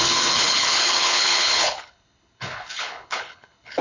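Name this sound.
cordless drill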